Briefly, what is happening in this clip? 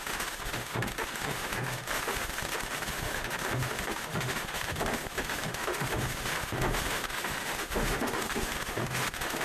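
Heavy hail drumming on a car's roof and windscreen, heard inside the cabin as a dense, unbroken clatter of countless small impacts.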